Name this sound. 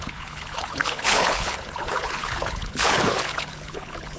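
water splashing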